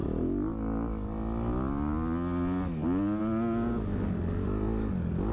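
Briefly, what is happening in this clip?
Honda CRF250RX single-cylinder four-stroke dirt bike engine under hard throttle, ridden fast.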